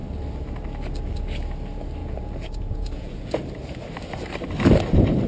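Scuffs and small knocks of a person climbing along a ledge against a brick wall, over a steady low rumble. About five seconds in there is a loud cluster of thumps and scrapes as he moves down off the ledge.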